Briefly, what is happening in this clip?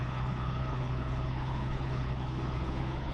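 Diesel engines of a mini excavator and a Thwaites 6-tonne site dumper running, a steady low drone.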